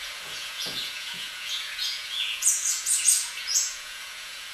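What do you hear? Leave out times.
Small birds chirping on and off in quick clusters of short, high chirps, with a few soft low thumps in between.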